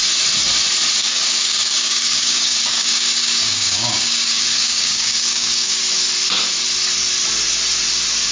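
Meat frying in a pot on the stove, a steady sizzle, with one sharp knock about six seconds in.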